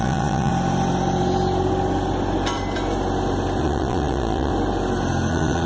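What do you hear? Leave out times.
John Deere 17D mini excavator's diesel engine running steadily while its hydraulics work the bucket through wet concrete.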